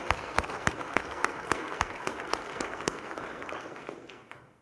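Audience applauding, with a few sharp claps from close by standing out over the rest. The applause fades away about four and a half seconds in.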